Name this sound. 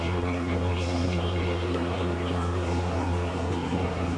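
birds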